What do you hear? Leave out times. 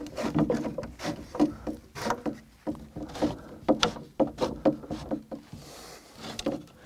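Dry branches being woven together, thick and thin sticks pushed through one another, creaking, scraping and clicking.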